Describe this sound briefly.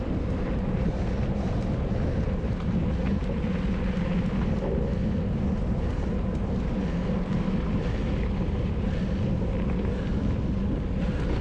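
Wind rushing over an onboard camera's microphone, together with the tyre and drivetrain noise of a mountain bike ridden at race speed: a loud, steady rumble.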